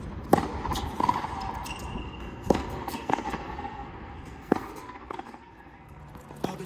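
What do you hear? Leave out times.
Tennis rally on an outdoor hard court: sharp pops of the ball struck by racquets.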